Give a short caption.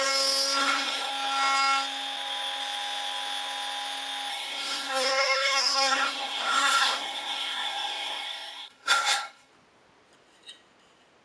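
Trim router mounted in a router table, running with a steady whine while a spline jig carries a box corner across the bit to cut a spline slot. The noise swells during each pass through the wood.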